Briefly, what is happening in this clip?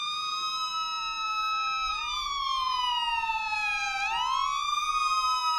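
Police car sirens wailing, with two or more sirens overlapping, each sweeping slowly up and down in pitch.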